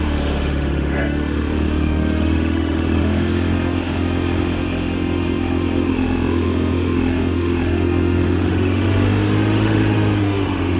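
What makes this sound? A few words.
ATV engine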